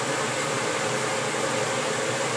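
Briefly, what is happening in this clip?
Steady machine hum and hiss, even throughout, with a faint steady tone running through it.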